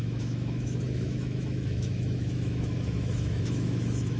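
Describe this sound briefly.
Harley-Davidson V-twin motorcycle engines held at high revs while the rear tyre spins in burnouts. The engine note holds steady for long stretches.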